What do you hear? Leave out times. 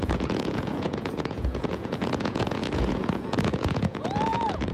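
Large aerial fireworks display: a dense, continuous crackle and bang of shells bursting, with deep thuds recurring at an even pace.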